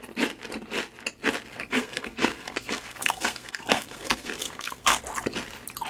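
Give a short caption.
Close-up crunching and chewing of crispy deep-fried food, one bite of crackling after another.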